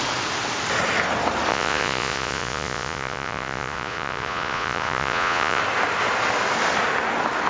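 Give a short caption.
Traffic on a snow-covered road: car engines running and tyres hissing through slush, a steady rushing noise with low engine hum.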